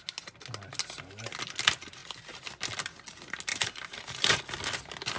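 Thin blue plastic bag being crinkled and pulled open by hand: a run of irregular crackles and rustles, with the sharpest crackles about two seconds in and again near the end.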